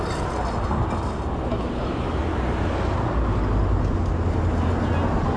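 Street traffic noise: a steady low rumble of vehicle engines under a general roadway hiss.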